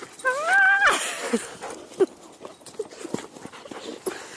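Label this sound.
dog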